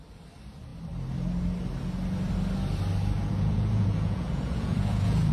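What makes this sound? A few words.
vehicle engine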